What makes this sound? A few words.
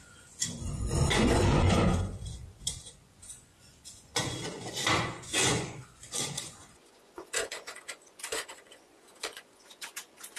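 steel plate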